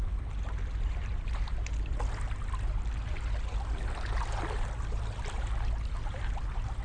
Unnamed Road, Croton-On-Hudson, NY, USA - Hudson Croton Point
The Hudson hits the beach at Croton Point in gentle waves. The resonant vibration, hum, and pulses of the trains and machines' big diesel engines along the shore are ever-present.
This recording was taken during artistic research together with Bruce Odland (O+A).
New York, United States, November 2019